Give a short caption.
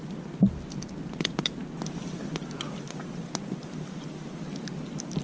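Metal spoon scraping and clicking against an enamel camp mug while hot oatmeal is eaten, with soft mouth sounds.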